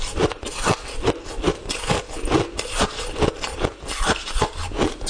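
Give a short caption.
Freezer frost and ice chunks being bitten and chewed.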